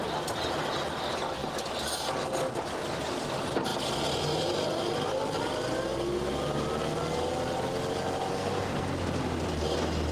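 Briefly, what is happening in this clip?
1929 Ford Model AA truck's four-cylinder side-valve engine running on the move, heard inside the cab.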